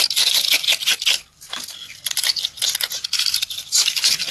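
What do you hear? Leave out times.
Scales being scraped off a whole tilapia with a stick: quick rasping strokes against the skin and the concrete beneath, in runs with short pauses.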